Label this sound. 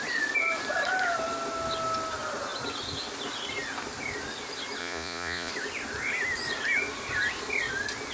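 bird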